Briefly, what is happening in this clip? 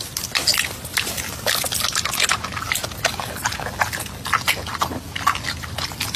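A dog biting and chewing a tomato: irregular wet crunches and smacks.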